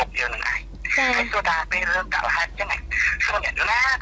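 Speech only: continuous talk in Khmer, with no other sound standing out.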